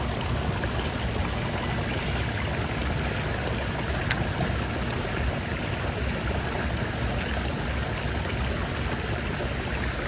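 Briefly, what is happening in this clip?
Steady rush of running water, rainwater runoff after heavy rain.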